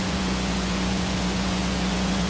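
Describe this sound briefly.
Steady hiss of static with a constant low hum, the noise of a blank stretch of analogue videotape.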